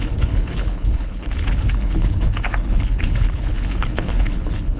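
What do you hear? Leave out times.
Mountain bike rolling along a gravel trail: a steady rumble of tyres over loose stones, with many small clicks and rattles throughout.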